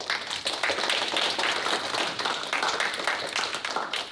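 A roomful of children applauding, many hands clapping together, dying away near the end.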